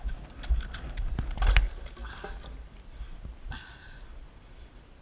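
A grey horse cantering on a sand arena surface, heard from a helmet-mounted camera: soft hoofbeats and scattered clicks over low thumps of movement and wind on the microphone, strongest a little under two seconds in.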